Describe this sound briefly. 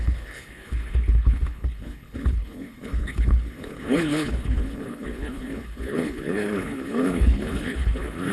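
KTM 200 XC-W single-cylinder two-stroke dirt bike engine revving up and down as the bike is ridden hard over a rough dirt trail, with loud low buffeting on the helmet-mounted microphone.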